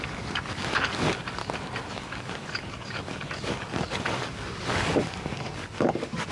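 Irregular light metal knocks and scrapes of hands working a heavy truck driveshaft's U-joint into its yoke, the loudest about four and a half seconds in.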